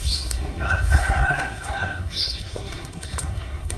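A rooster crowing once, faint, for about a second, starting about a second in.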